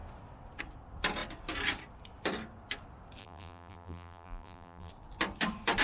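Copper scrap wire being handled and coiled by hand, the strands clinking and rattling against each other in short bursts, with the loudest cluster near the end.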